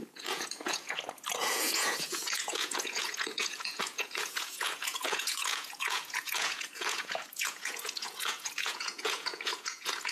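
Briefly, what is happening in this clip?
Close-miked eating sounds of a person eating spicy beef small-intestine hot pot from a wooden spoon: wet chewing and lip smacks throughout.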